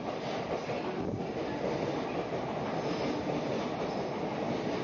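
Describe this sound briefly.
Coupled E5 and E6 series Shinkansen train moving along the platform close by, a steady, unbroken running noise of wheels on rail and traction equipment.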